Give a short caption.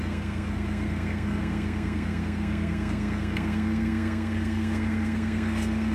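Engine of a Blosi Zip self-propelled orchard harvesting platform running steadily, its pitch stepping up and down several times. Scattered knocks and clatters sound over it.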